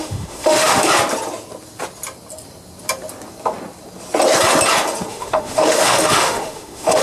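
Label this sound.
ratchet wrench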